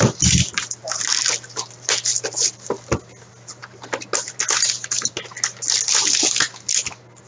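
A sealed box of hockey trading cards being opened: wrapping crinkling and tearing in quick strokes, with a few thumps from the box being handled, over a low steady hum.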